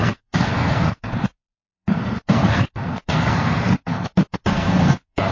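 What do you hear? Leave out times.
Loaded merry-go-round coal train running past: steady rumble of the hopper wagons on the rails. The sound cuts out again and again.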